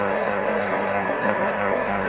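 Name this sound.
subwoofer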